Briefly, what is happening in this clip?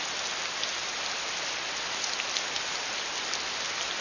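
Medium rainfall falling steadily: an even wash of rain with many small, sharp drop ticks scattered through it.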